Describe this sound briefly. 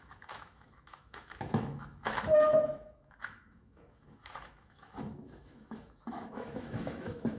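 Hands handling a cardboard shoebox and a pebble-weighted cup, fitting a pen down through the cup: irregular taps, clicks, rustles and scrapes.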